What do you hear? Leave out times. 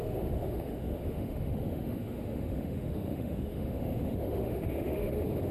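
Wind rushing over the camera microphone in paraglider flight: a steady low rumble that swells now and then.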